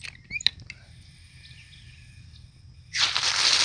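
A few light clicks and squeaks near the start, then about three seconds in a hose nozzle bursts into a loud, steady hissing spray of water. It is a strong jet at full pressure from the repaired well system.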